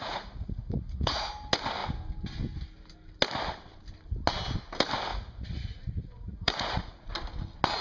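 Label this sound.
pistol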